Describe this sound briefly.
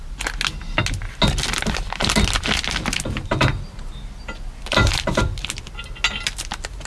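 Loose steel roll-cage mounting bolts and spacers clinking and jingling together as they are handled, in scattered clusters of sharp clicks.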